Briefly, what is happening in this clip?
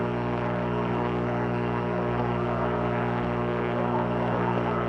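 Steady low hum made of several constant tones, with faint short chirps and squeaks over it.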